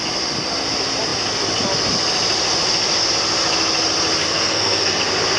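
Engine idling steadily, a low hum under a high hiss, growing a little louder over the first second or two.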